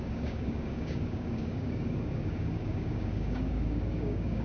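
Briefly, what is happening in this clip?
Bus engine running with a steady low rumble, its pitch rising and falling several times as it pulls away and changes speed.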